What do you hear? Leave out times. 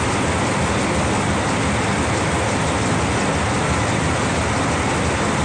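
Double-wire (Wire-O) forming machine running at high speed, a loud, steady mechanical noise with a very fast, even beat. It is forming wire loops continuously at roughly 1,100 loops a minute.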